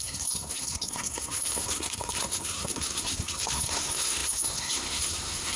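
Gotway MSX electric unicycle riding over bumpy grass: a steady low rumble with many irregular clicks and light metallic jingling throughout.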